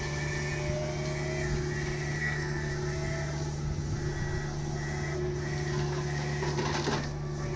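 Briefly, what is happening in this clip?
Kubota U55-4 mini excavator's diesel engine running steadily under load, with a higher whine that wavers in pitch.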